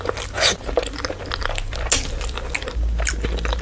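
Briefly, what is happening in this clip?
Close-miked eating sounds of a mouthful of meat curry and rice: wet chewing and biting.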